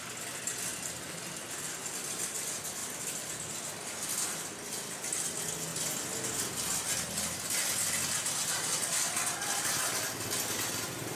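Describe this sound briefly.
Busy street ambience from a moving cycle rickshaw: motorbike and vehicle engines running nearby, rattling, and scattered voices.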